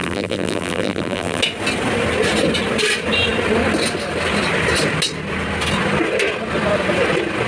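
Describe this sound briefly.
Steady loud rush of a high-flame gas wok burner, with occasional sharp metallic clanks of a spatula against the steel wok.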